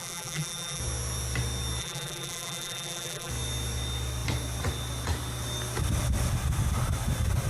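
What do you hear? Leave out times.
Caframo Tiny Tornado battery-powered personal fan running with a faint, steady motor hum and whir.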